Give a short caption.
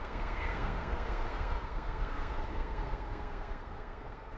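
Wind rushing over the microphone and knobby fat tires on pavement at about 40 mph, with the steady whine of a Bafang Ultra Max 1000 W mid-drive motor at full power.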